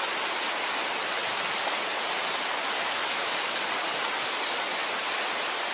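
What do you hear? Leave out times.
Steady rain falling, an even hiss without separate drops standing out and without thunder.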